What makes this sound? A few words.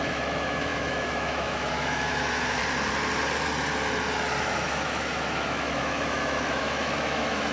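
tractor engine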